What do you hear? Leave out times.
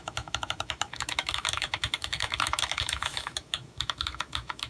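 Fast typing on a custom mechanical keyboard fitted with vintage Cherry MX Black linear switches (65 g): a dense run of clacking keystrokes in bursts.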